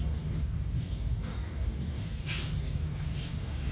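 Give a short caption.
Free-range chickens and chicks foraging.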